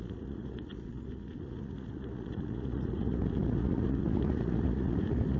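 Steady low rumbling of wind buffeting the microphone and the kickbike rolling along a wet road behind two pulling dogs, growing a little louder about halfway through.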